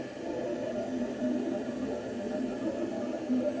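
Ultimaker 2 3D printer running a print: its stepper motors whir in short tones that change pitch every fraction of a second as the print head moves across the bed, over a steady fan hiss.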